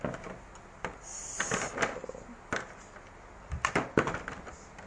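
Irregular clicks, knocks and crinkling of a clear rigid plastic packaging tray being handled, with a short rustle about a second in.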